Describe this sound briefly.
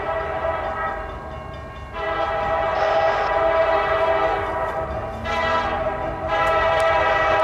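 A CSX diesel freight locomotive's air horn sounds a series of long blasts as the train approaches a grade crossing.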